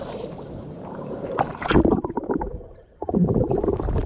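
Pool water splashing and churning as a man and a golden retriever swim off, in irregular bursts about two seconds in and again near the end, with water washing over the waterline action camera.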